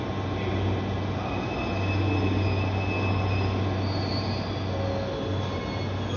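Train pulling slowly into a station, with faint high-pitched wheel squeals over a steady low hum and rumbling track noise.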